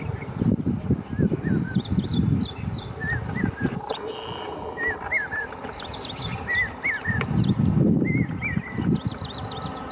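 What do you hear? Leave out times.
Small birds chirping, in quick runs of high notes, with lower paired chirps in between. Underneath, a low rumbling comes and goes.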